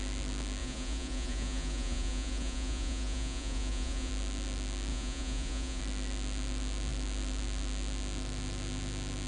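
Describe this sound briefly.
Steady electrical hum with an even hiss behind it, unchanging throughout: the recording's own background noise.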